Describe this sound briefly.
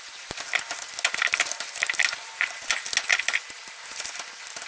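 A Stanley knife blade whittling a block of wood: runs of quick, irregular scraping cuts with a dry crackle as shavings come off, broken by short pauses.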